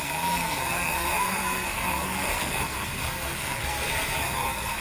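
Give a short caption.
Jet ski engine running at speed, its pitch wavering up and down, over the rush of water spray and wind on the microphone.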